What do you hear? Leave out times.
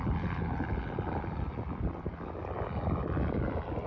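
Cessna 182 Skylanes' piston engines idling steadily on the ground, propellers turning.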